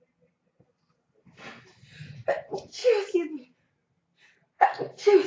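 A person sneezing twice: a breathy build-up leading into a sneeze about two and a half seconds in, then a second sneeze near the end.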